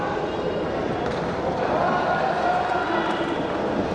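Steady murmur of a small crowd, with faint scattered voices over it.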